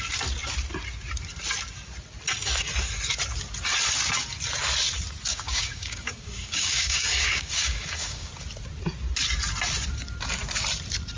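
Hands scraping and scooping dry sandy soil and dead leaves out of a small hole in the ground: irregular rustling scrapes over a low steady rumble.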